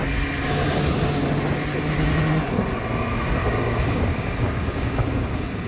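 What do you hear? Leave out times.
Suzuki GSX-S750's inline-four engine pulling away.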